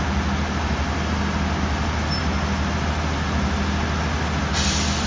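Heavy semi-trailer truck's diesel engine idling steadily while its compressor recharges brake air that ran out from braking on the downhill slope. About four and a half seconds in there is a short, sudden hiss of air.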